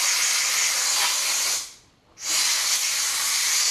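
Compressed-air blow gun hissing as it blows through a pleated paper air filter cartridge to clear out dust. The air stops for about half a second near the middle, then resumes.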